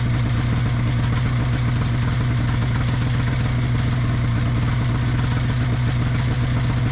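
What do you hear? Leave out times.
1979 Scorpion Whip TKX 440 snowmobile's Cuyuna 440 two-stroke engine idling steadily, holding one pitch throughout.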